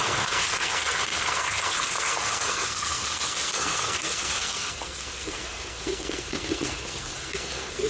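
Steady rushing hiss like running water, with a few sharp knocks as watermelons are caught and set down, the loudest two about six and a half and seven and a half seconds in.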